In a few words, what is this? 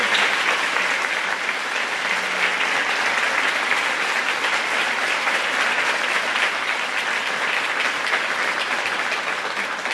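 audience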